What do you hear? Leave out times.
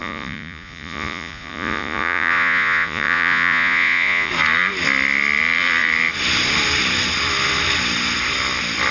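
Off-road motorcycle engine at race speed, revving up through the gears and dropping back again and again as the rider accelerates and backs off on a dirt track.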